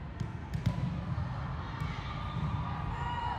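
Indoor gym ambience with a low steady hum. A couple of sharp thuds, about half a second and half a second in, sound like a volleyball bouncing on the court floor. Faint, indistinct voices carry through the hall.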